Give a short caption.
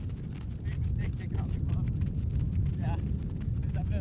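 Heavy wind buffeting on the microphone.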